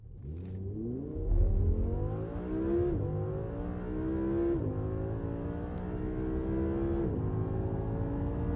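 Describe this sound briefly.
After a short intro sound, an Audi R8 LMX's naturally aspirated 5.2-litre V10 accelerates hard, heard from inside the cabin, its pitch climbing in each gear and dropping sharply at several upshifts.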